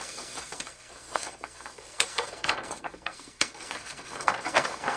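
Large rolled sheets of paper plans rustling and crackling as they are unrolled and spread open, with irregular sharp crackles that come thicker near the end.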